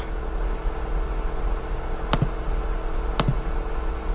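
Two sharp computer mouse clicks about a second apart, over a steady low electrical hum.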